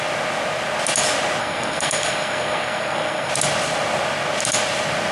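Four faint computer mouse clicks, each a quick double tick of button press and release, spaced roughly a second apart, over a faint steady hum.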